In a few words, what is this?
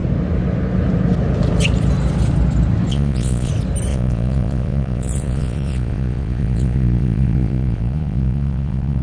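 monkey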